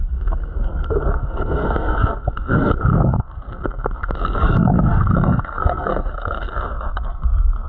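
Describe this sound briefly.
River water heard through a camera held under the surface: a muffled, steady low rushing of the current with gurgling, swelling and fading as the camera is moved, and small knocks from handling.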